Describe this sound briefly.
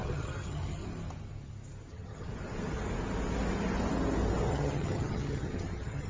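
Passing motor traffic: a steady engine hum.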